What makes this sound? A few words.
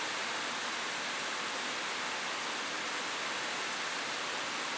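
rain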